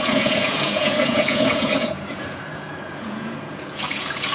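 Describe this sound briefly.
Kitchen tap running hard into a plastic rice-cooker bowl while glutinous rice is swished and rinsed by hand in a stainless steel sink.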